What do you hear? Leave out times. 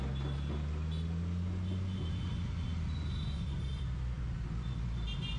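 Ducati Multistrada motorcycle engine under way in town traffic, heard close up from the bike.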